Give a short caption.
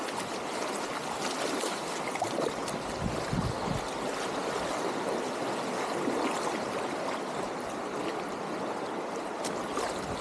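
Shallow river rapids rushing and gurgling around a packraft close at water level.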